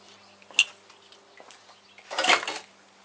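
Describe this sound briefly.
Hand tools and engine parts clinking and clicking as ignition coil packs and their connectors are pulled off the valve cover of a VW 1.8T four-cylinder: irregular sharp metallic clicks with a few short rattles.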